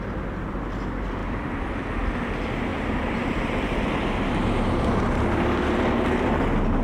Berlin: Vermessungspunkt Friedelstraße / Maybachufer - Klangvermessung Kreuzkölln ::: 09.12.2012 ::: 05:35